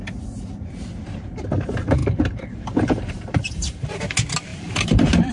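Scattered clicks, taps and rustles of handling inside a car cabin over a low rumble, with a cluster of louder knocks about four and a half seconds in.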